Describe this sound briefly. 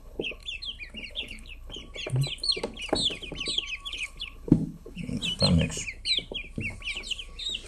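A crate full of young chicks and ducklings peeping continuously, many rapid short falling peeps overlapping.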